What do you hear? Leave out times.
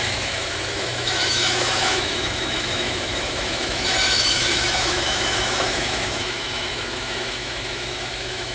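Bandsaw running steadily, its blade cutting short lengths off a white plastic tube.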